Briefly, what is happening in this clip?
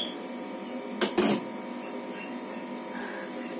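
Dishes and cutlery clinking and knocking against a wire dish rack inside a plastic tub as they are set in place: scattered single clatters.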